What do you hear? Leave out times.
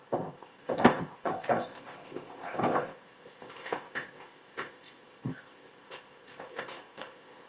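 Scattered knocks, rubs and light clicks from handling close to the microphone.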